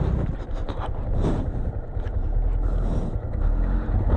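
Motorcycle engine running, a steady low rumble with a broad noise over it.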